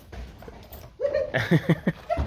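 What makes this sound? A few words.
human voice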